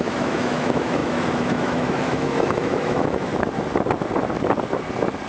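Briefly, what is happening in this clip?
Heavy city traffic heard from the open top deck of a double-decker tour bus.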